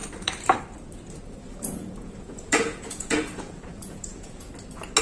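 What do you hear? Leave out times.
Cutlery clinking against plates at an eating table, in about seven short, irregular clicks, among quiet eating sounds.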